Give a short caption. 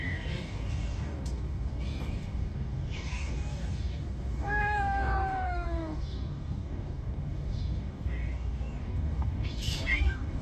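Stray cats meowing, about five separate meows at different pitches.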